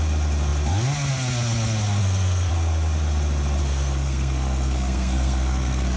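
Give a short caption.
McCulloch Mac 3516 45 cc two-stroke chainsaw running on the bench after a carb and fuel-line rebuild.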